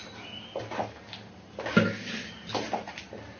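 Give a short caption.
Mashed cooked dal poured into a pot of boiling sambar.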